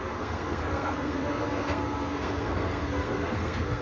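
Steady rumble and rail noise of the Upasana Express passenger train running, heard from inside a coach.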